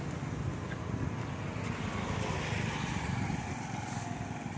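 Road traffic: a motor scooter's engine running as it passes on the road, its note falling slowly, over a steady low rumble.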